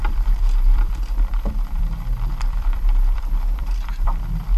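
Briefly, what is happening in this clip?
Low, steady rumble of the boat's outboard engines maneuvering.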